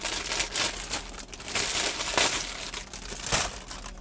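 Thin plastic bag crinkling and rustling as a hand rummages in it for bread rolls, in uneven handfuls, loudest about halfway through and again near the end.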